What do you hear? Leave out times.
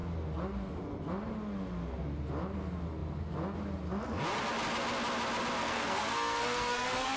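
Two compact import drag cars, one a Honda Civic hatchback, revving their engines up and down at the line.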